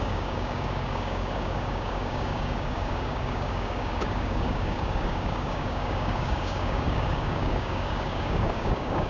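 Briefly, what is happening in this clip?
Semi-truck diesel engine running at low speed with a steady low hum during a slow backing manoeuvre, with a few faint sharp ticks.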